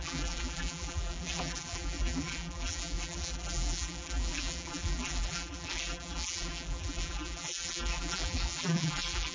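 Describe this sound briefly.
Puppies scuffling in play on a fabric dog bed.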